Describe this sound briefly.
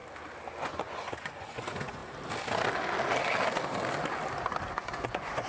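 Skateboard wheels rolling on pavement, broken by many sharp clacks and knocks of the board popping, hitting a ledge and landing.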